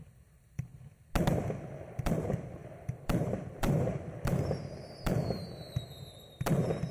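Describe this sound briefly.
Maxsem MC134 100-shot, 0.8-inch-calibre firework cake firing.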